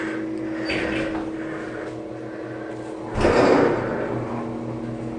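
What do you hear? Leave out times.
Otis hydraulic elevator in motion, heard from inside the car: a steady hum.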